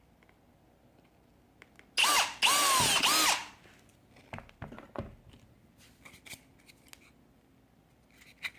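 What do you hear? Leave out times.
Cordless drill boring holes through a red plastic battery housing.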